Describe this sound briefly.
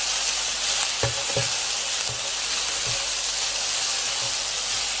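Chopped onion and garlic sizzling in a little oil in an electric frying pan, a steady hiss.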